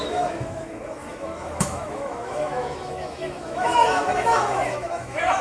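Spectators' chatter around an ecuavoley court, with one sharp slap about one and a half seconds in, typical of a hand striking the ball on the serve. A brief high steady tone sounds at the very start.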